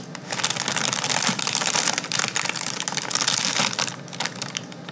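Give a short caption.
Tissue paper crinkling and tearing as a gift is unwrapped by hand, in irregular rustles.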